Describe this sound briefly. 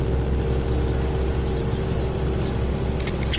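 Outdoor ambience: a steady low hum, like a distant engine, under a light hiss.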